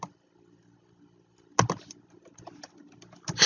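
Typing on a computer keyboard: scattered keystrokes with a run of faint light taps in the second half, and a couple of louder knocks, one about one and a half seconds in and one near the end.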